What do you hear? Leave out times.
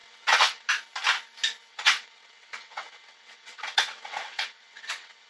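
Hand tools clicking and clacking against each other and against wood as they are taken from a tool chest and set down: an irregular string of sharp knocks and clinks.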